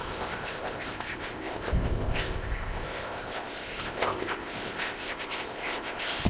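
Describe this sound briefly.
Cloth rubbing and wiping across the plastic side covers of a Canon imageRUNNER Advance photocopier in quick, irregular scrubbing strokes.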